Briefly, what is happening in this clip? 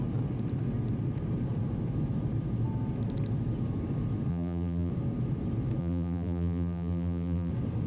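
Steady airliner cabin noise in flight: the constant low rush of the jet engines and airflow heard from a window seat.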